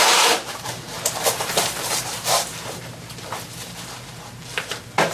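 Handling noise from a body armor vest as its nylon cummerbund is brought around the front: a short loud rasp at the start, then soft rustling of the fabric and straps, and a sharp click about five seconds in.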